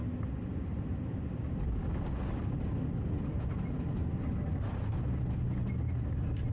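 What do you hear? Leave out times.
Airliner cabin noise during the landing: a steady low rumble on short final.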